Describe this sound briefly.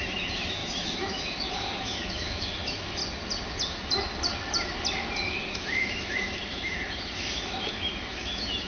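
Small birds chirping and singing over a steady low background noise at a lakeside.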